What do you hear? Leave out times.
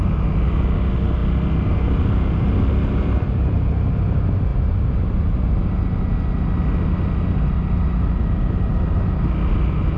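Suzuki Boulevard M50's V-twin engine running steadily while the motorcycle is ridden along, its low drone unbroken and even in level.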